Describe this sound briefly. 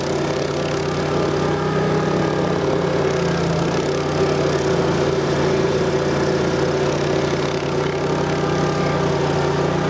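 Vermeer SC252 stump grinder's 20 HP Honda V-twin gas engine running steadily under load while its Greenwheel cutter wheel grinds a tree stump into chips.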